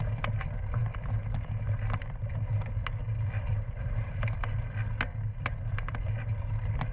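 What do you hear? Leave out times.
Gravel bike rolling fast on a dirt and gravel road, with wind buffeting the action camera's microphone in a deep, steady rumble.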